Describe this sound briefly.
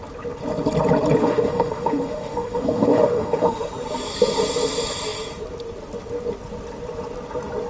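Scuba diver breathing through a regulator underwater.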